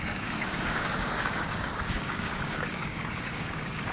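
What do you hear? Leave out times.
Continuous splashing and churning of water as a dense school of carp thrash at the surface in a feeding frenzy, competing for thrown feed.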